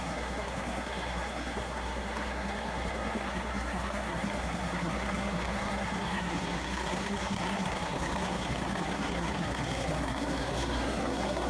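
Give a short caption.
Mitsubishi S6B5-MTK2S turbocharged straight-six marine diesel running steadily on a test stand.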